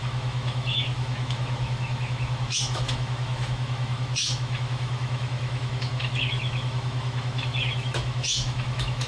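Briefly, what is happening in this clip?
Scattered sharp clicks and short squeaks of computer parts and tools being handled, a dozen or so irregular ticks, over a steady low hum.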